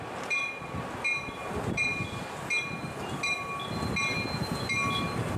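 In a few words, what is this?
train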